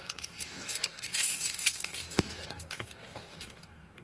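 A bunch of keys jangling and clinking, with a sharp click about two and a half seconds in.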